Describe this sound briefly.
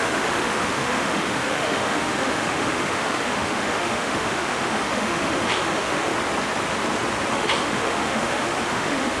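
Water of a rock-lined stream rushing and splashing over stones, a steady rush.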